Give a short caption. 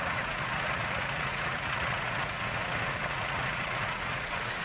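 Small stationary engine running steadily at raised throttle, driving a 12-blade organic-waste chopper that is shredding material into compost.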